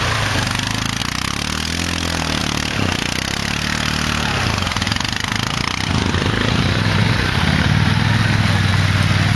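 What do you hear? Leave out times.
Off-road vehicle engines revving while stuck in deep mud, the pitch rising and falling as the throttle is worked.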